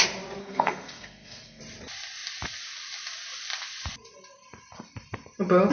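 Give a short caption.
Vegetables frying in a metal kadai on a gas stove: a steady sizzle.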